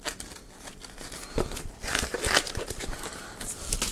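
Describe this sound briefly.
Paper and cardboard rustling and crinkling from handling a paper instruction booklet and a cardboard product box.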